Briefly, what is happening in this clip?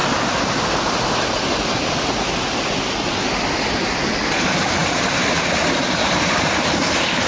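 Water pouring over the low stone weirs of a spring-fed pond.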